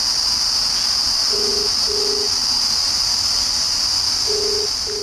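Telephone ringback tone of a call ringing out: two double rings of a low steady tone, each ring two short beeps, about three seconds apart, the Indian ringback pattern. Under it, a steady high chirring of crickets.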